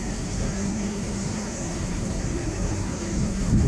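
Steady outdoor hum and hiss. About three and a half seconds in, a low rumble grows as an Alstom Citadis tram approaches along the track.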